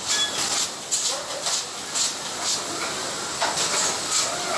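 Automatic bottle capping line running, with short bursts of air hiss repeating irregularly, two or three a second, over a steady clatter of machinery.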